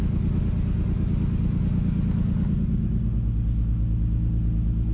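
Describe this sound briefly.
Nissan RB26DETT twin-turbo straight-six of an R32 Skyline GTR idling with a steady low rumble.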